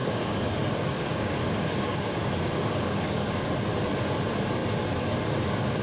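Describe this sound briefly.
Riello R40 G10 oil burner firing: the steady, even noise of its blower fan and flame, with no breaks.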